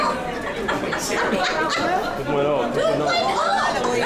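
Crowd chatter: many people talking at once.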